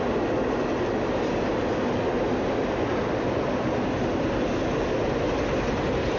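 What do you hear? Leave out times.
Double-stack intermodal container freight train rolling past, a steady rumble of steel wheels on the rails that holds without a break as the well cars go by.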